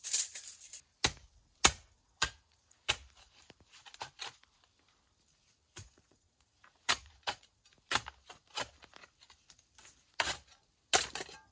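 Spade digging into soil: a series of sharp chops and scrapes at irregular intervals, roughly one a second, with a short pause partway through.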